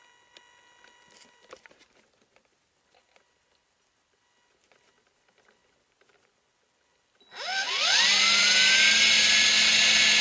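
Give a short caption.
Big Lama coaxial electric RC helicopter, heard up close from a camera taped to it: a few faint handling clicks.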